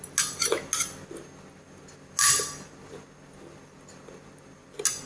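Metal spoon clinking against a small glass bowl of dipping sauce: a few light clicks in the first second, a louder ringing clink about two and a half seconds in, and another near the end.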